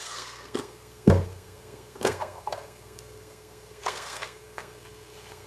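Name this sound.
plastic box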